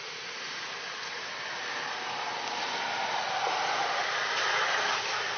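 Steady outdoor background noise, a rushing hiss that swells about halfway through and eases again near the end.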